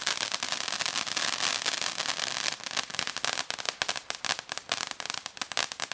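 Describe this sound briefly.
Dominator Insane Intensity 500g firework fountain burning with a dense, continuous crackle.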